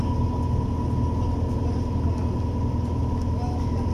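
Steady low mechanical hum with a faint, steady high-pitched tone above it; no distinct events stand out.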